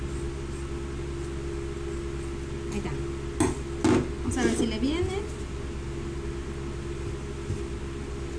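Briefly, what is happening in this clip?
Steady hum of an electric fan, with a few sharp clicks and knocks of craft materials being handled on a wooden table.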